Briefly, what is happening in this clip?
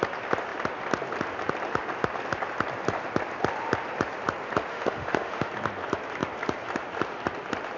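A room full of people applauding: dense clapping with some sharper, closer claps standing out.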